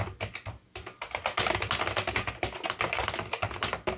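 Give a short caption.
Fast continuous typing on an Oki GE 5632H keyboard with Oki linear gourd-spring switches and PBT dye-sublimated keycaps: a dense stream of key strikes with a somewhat hollow sound, broken by a few brief pauses.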